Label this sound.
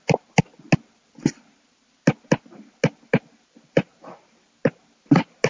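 stylus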